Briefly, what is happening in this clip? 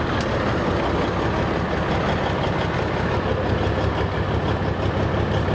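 A BMP-based armoured vehicle's 15.8-litre V6 diesel engine running steadily and loudly with a deep, even note, warming up shortly after a start.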